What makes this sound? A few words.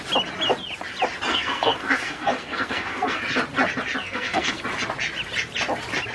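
duckling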